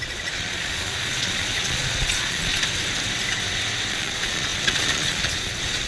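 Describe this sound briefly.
Side-by-side UTV's engine running steadily while driving on a dirt trail.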